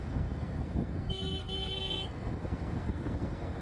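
A vehicle horn sounds twice about a second in, a short blast then a longer one, over the steady rumble of a motorcycle riding in traffic.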